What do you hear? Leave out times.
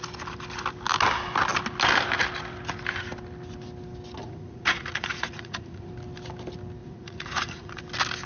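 Clear plastic clamshell packaging being handled and opened.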